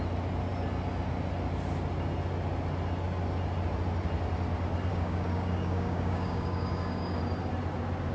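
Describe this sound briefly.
A GO Transit diesel locomotive's engine hums steadily and low as the train passes close by.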